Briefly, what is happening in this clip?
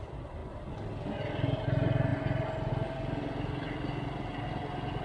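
Vehicle engine running on the move.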